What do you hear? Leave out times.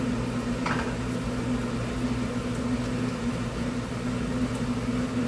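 Steady hum of a kitchen range-hood exhaust fan and air conditioner running, with a few faint short scrapes of a spatula stirring in a nonstick pan.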